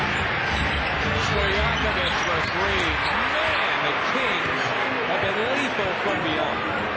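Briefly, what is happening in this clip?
Steady arena crowd noise during a live basketball game.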